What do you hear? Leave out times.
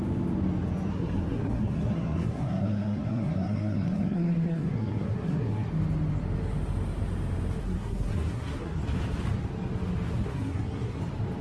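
Cabin sound of an Orion VII NG hybrid-electric bus under way: a steady low rumble of drivetrain and road.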